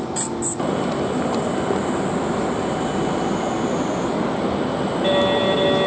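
Retro tram running slowly out of the station underpass: a steady rumble of wheels and street noise, with a held horn note sounding for about a second and a half near the end. A rapid high pulsing cuts off in the first second.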